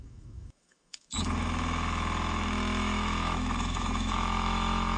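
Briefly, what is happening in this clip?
Light handling clicks and rustling.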